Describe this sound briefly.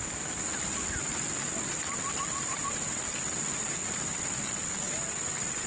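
Steady outdoor ambience dominated by a continuous high-pitched drone typical of insects, with scattered faint crackles and a few brief soft bird chirps.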